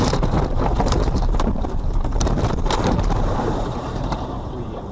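A car crashing through a roadside barrier and plunging off the road, heard from inside the car: a heavy rumble with a run of knocks and bangs, falling away about four seconds in as the car comes down in the river.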